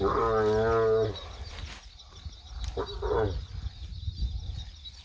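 She-camel moaning: one long wavering call of about a second near the start, then a shorter one about three seconds in. These are distress calls made while her prolapsed uterus is being pushed back in by hand. A faint steady high chirring runs behind.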